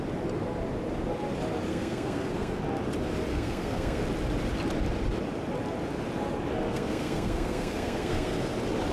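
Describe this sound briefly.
Shallow surf washing and foaming close around, a steady rush of water with wind blowing on the microphone.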